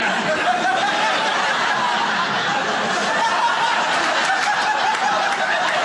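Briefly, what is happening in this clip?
A theatre audience laughing together at a stand-up comedian's punchline, a long, steady crowd laugh.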